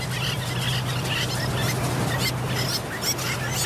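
A flock of terns calling: scattered short, high chirps over a low steady hum.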